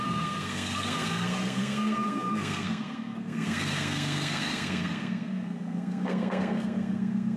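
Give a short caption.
Forklift engine running and revving up and down under load. Its reversing alarm beeps in three spells as it backs up.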